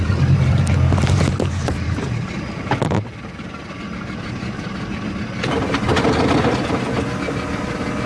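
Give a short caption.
Boat engine idling with a few sharp clicks.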